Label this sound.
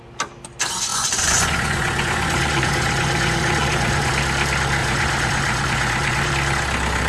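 tractor engine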